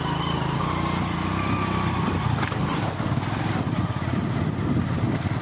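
Small motorcycle's engine running steadily as the bike rides slowly over a rough dirt track.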